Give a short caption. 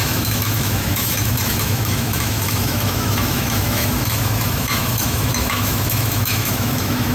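Garlic fried rice sizzling on a steel teppanyaki griddle while two metal spatulas scrape, chop and tap against the plate in irregular clicks, over a steady low hum.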